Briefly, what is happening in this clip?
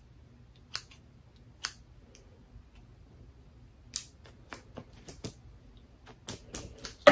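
Scissors snipping through the hair of a human-hair wig as it is trimmed.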